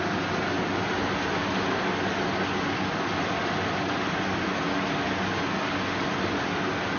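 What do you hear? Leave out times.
Snack-food extrusion line machinery running: a steady, even mechanical hum with several constant tones over a wash of motor noise.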